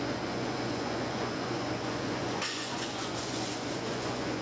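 Steady room noise with a low hum, broken by a few sharp clicks and clatters: one about a third of half a second in, one around two and a half seconds in and one around four and a half seconds in.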